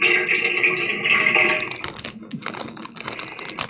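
Water running from the spigot of a drink dispenser into a cup for about two seconds, followed by a run of sharp clicks and knocks.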